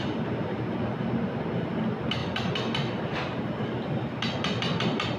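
Hibachi chef's metal spatula clicking in two quick runs of sharp taps during an egg-tossing trick at the griddle, about two and a half and four and a half seconds in, over a steady background hum.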